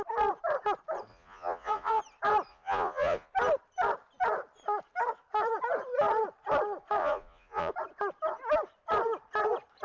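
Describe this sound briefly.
A pack of hounds tree-barking at a black bear they have treed.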